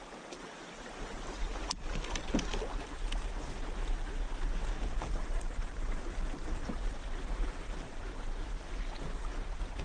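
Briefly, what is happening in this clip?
Fast river current rushing around a kayak's plastic hull, with wind buffeting the microphone.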